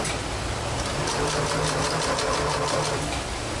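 Domestic electric sewing machine stitching fabric in quick, even needle strokes, about six or seven a second over a low motor hum. It pauses just after the start, runs again from about a second in, and stops a little after three seconds.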